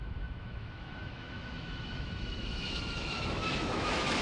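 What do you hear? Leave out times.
Boeing 737 MAX airliner with CFM LEAP-1B turbofans taking off at takeoff thrust: a steady jet roar with a thin engine whine that falls slowly in pitch as the plane goes past.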